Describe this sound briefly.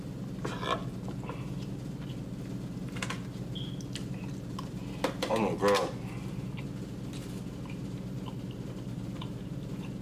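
Fork scraping and tapping in an aluminium foil pan of food, with scattered short clicks, over a steady low hum.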